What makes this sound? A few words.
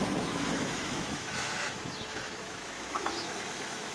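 van engine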